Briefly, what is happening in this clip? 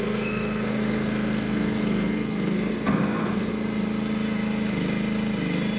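Small diesel engine of a TK13 mini excavator running steadily as the machine tracks and works its boom, its pitch shifting slightly at times. A few short knocks sound over it.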